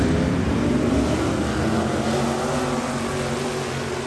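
Race car engines running hard on the track, their pitch shifting as they accelerate and getting slightly fainter toward the end.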